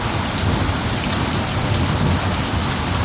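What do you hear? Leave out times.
Steady rain falling, an even hiss with scattered sharp drop ticks.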